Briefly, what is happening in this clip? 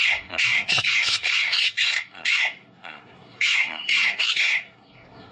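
Parrot squawking: harsh, repeated calls in short clusters with brief pauses between them.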